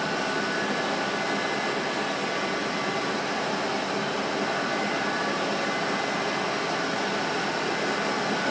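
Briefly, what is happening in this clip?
A dairy milk homogenizer machine running with a steady, loud mechanical whir that does not change, a faint hum running through it.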